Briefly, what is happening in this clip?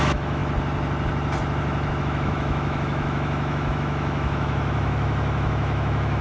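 Heavy diesel engine of a dump truck running steadily with its dump body raised, the engine note stepping down and up again a few times.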